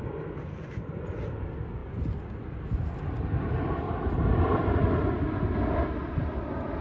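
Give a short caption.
Aircraft passing overhead.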